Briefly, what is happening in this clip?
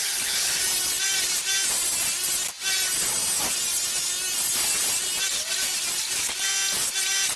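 A 6-inch Bülle bench polisher runs with a steel machete blade pressed against its spinning cloth buffing wheel: a steady motor tone under a harsh rushing hiss.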